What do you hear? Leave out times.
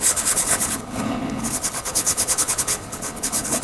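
Fingertip rubbing soft dry pastel into a paper card to blend the colour: faint, fast back-and-forth scratchy rubbing in two runs, with a short pause between them.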